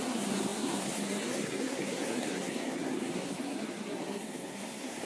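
Steady rush of sea surf breaking against rocks, easing a little toward the end.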